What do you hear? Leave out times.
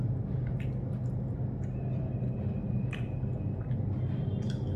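Close-miked eating: chewing, and the wet squish of fingers mixing rice on a plate, with small scattered clicks over a steady low hum.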